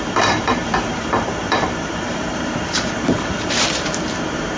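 Light knocks and taps as slices of white bread are set down and shifted in a dry nonstick frying pan, with a short rustle of handling near the end, over a faint steady hiss.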